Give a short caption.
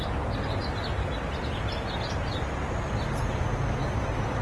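Outdoor background: a steady low rumble with small birds chirping faintly and intermittently.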